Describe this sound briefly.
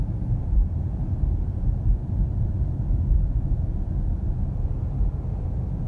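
Steady low road rumble inside the cabin of a Tesla Model S 85D electric car on the move, with no engine note. The heater fan is running on high.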